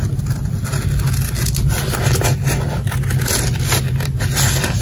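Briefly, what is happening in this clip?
Scissors cutting through folded paper: a run of faint, irregular snips.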